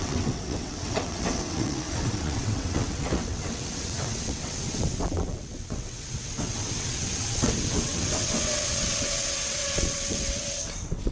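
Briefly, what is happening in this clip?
R32 subway train pulling in on an elevated line: a heavy rumble with wheel knocks over the rail joints, and motor tones sliding down in pitch as it slows.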